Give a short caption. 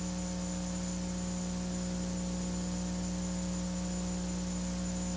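Steady electrical mains hum over a faint hiss, unchanging throughout, with no other sound.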